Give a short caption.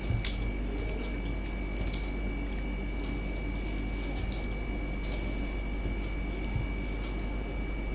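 A person eating rice by hand: chewing and soft wet squishing as fingers mix the rice on a steel plate, with scattered small clicks. A steady low hum and a thin high tone run underneath.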